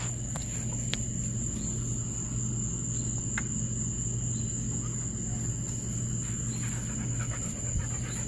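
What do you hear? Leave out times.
Crickets chirring in a steady, high-pitched drone, with a low steady hum underneath and a few faint clicks.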